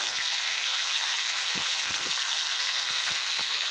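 Chopped onion, green chilli and ginger-garlic paste frying in hot oil in a wok: a loud, steady sizzling hiss with a few faint knocks.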